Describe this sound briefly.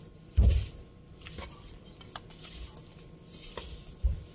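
Cake batter being stirred in a metal mixing bowl, the utensil giving scattered clicks and knocks against the bowl.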